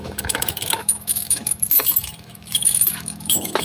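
Metal tether chain on a buffalo rattling and clinking in irregular bursts as it is handled and pulled.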